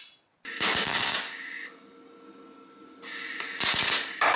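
MIG welder laying two short welds on a small steel part, each a burst of arc hiss lasting about a second, with a faint steady hum from the welder between them.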